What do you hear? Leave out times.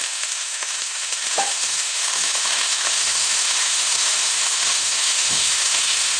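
Sliced bell peppers, carrots and onions sizzling in hot oil in a nonstick wok as they are stirred with a silicone spatula, with a few faint taps of the spatula.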